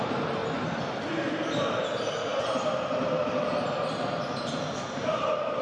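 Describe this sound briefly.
Basketball game sound in a large arena: a ball dribbling on a hardwood court under steady crowd voices and chanting.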